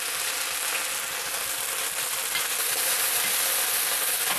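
Small chunks of cornstarch-coated beef sizzling as they sear in a hot oiled wok. The sizzle gets louder about three seconds in as a metal wok spatula turns the pieces, with a few light spatula taps.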